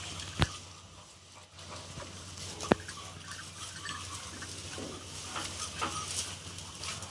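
Cattle feeding on dry straw: rustling and crunching of the straw as they nose through it and chew. Two sharp knocks stand out, about half a second in and about two and a half seconds in, the second the loudest.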